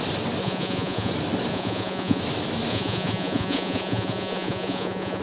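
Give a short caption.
Chalkboard duster wiping chalk off a chalkboard: steady rubbing.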